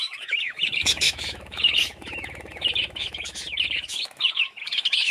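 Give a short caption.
A flock of budgerigars chattering, with dense, continuous high chirps and squawks. A few bursts of low noise cut in.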